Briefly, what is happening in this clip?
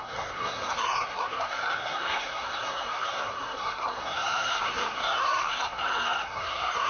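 A large flock of white laying hens clucking and calling over one another in a dense, continuous chorus.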